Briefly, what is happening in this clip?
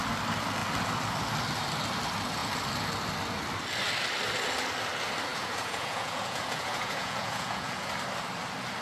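OO gauge model diesel multiple units running on DC track, their small electric motors whirring steadily, with faint clicks from wheels crossing rail joints and points.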